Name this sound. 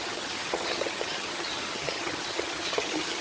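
birds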